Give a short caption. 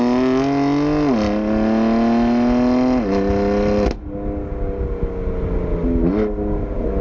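BMW M4 Competition's twin-turbo straight-six heard right at its M Performance Exhaust tips, revving up hard and dropping back several times as the car pulls through the gears.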